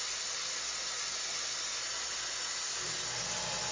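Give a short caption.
Dentist's suction and drill sounds: a steady high-pitched hiss.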